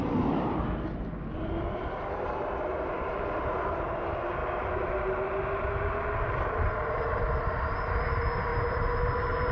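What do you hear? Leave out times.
Dual Pro (Dragon Lightning V2) electric scooter's twin hub motors whining under hard acceleration to about 60 km/h.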